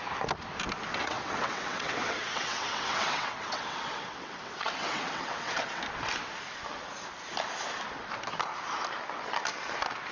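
Hockey skate blades scraping and carving on rink ice as the skater moves, a steady rushing noise. Scattered sharp clicks and knocks of sticks and puck on the ice run through it.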